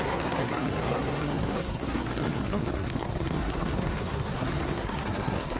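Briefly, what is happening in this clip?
Onboard sound of a superkart's two-stroke engine at racing speed on a wet track, largely buried under a loud rush of wind and water spray on the microphone.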